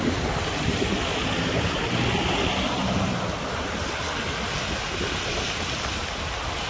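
Wind buffeting the microphone of a moving bicycle, with tyre hiss on a wet road. A car passes on the wet tarmac about halfway through, its tyre spray briefly louder.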